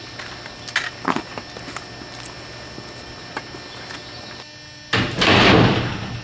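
One loud, noisy thud-like burst lasting about a second, a little past four and a half seconds in. Two faint clicks come earlier.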